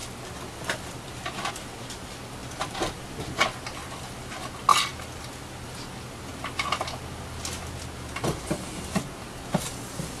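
Irregular clicks and clacks of small hard objects being rummaged through, as someone searches for more clothespins and clips; the sharpest clack comes about halfway through.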